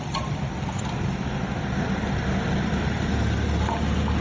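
Low steady rumble that swells near the end, with a few light clicks as a fat-tyre front wheel is handled into an e-bike's fork.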